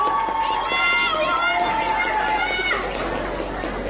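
A crowd of voices, with one or two voices calling out over the murmur for about the first three seconds, then quieter talk.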